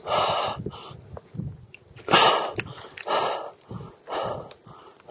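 A person breathing hard, with loud heavy breaths about once a second.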